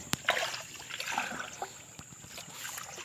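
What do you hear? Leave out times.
Shallow swamp water splashing and sloshing in irregular bursts as a person wades through it and sweeps a dip net through submerged grass and leaf litter.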